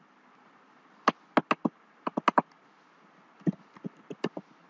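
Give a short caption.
Computer keyboard keys clicking as code is typed and edited: sharp single clicks in irregular quick groups with short pauses between them.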